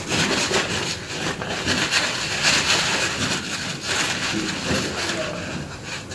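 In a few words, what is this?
paper towel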